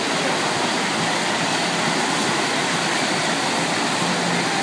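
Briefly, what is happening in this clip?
Steady rushing of a sheet of pumped water pouring over a surf-simulator wave ride.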